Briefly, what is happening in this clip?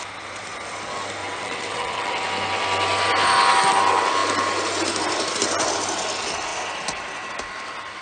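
1:32 scale model of the Burlington Pioneer Zephyr running along garden railway track: the wheels rolling on the rails over a steady low hum.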